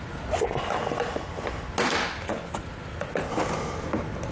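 Plastic clips popping and the plastic air dam housing of a 2020 Ford Escape clattering as a flat-blade screwdriver pries it free from under the front bumper. Scattered clicks and knocks, the loudest a sharp crack about one and a half seconds in.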